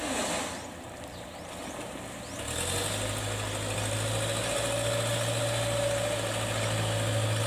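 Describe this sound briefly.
Engine running on a small river ferry carrying a Kubota DC-93 combine harvester.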